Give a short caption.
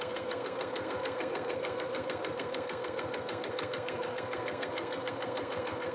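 Electric domestic sewing machine stitching along the edge of a narrow cotton fabric belt: a fast, even rattle of needle strokes over a steady motor hum.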